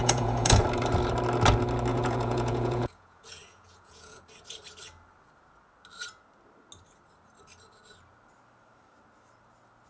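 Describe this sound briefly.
Drill press motor running steadily while a small bit drills through a thin steel plate, with scattered sharp clicks and scrapes as the bit cuts the metal.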